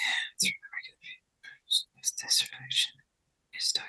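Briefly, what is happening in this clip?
A person's voice speaking very softly in short, broken snatches, close to a whisper.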